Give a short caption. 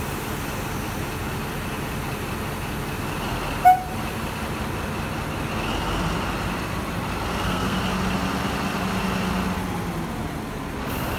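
Diesel locomotive engine running as the locomotive rolls slowly past at close range.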